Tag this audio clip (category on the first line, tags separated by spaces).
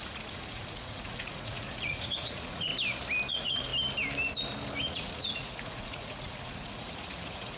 Soundscapes > Nature
ambience birds fountain